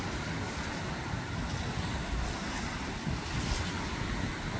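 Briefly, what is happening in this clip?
Small surf breaking and washing through the shallows in a steady rush, with wind rumbling on the microphone.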